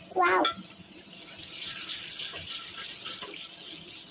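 Tomato curry simmering in an aluminium pot on a gas stove: a steady bubbling hiss. A brief pitched squeak comes about half a second in.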